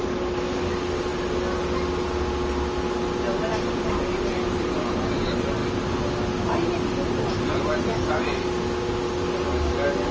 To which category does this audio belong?
Soundscapes > Urban